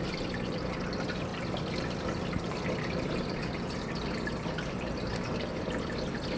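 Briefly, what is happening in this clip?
Aquarium filter water trickling and bubbling steadily into the tank, over a steady low hum.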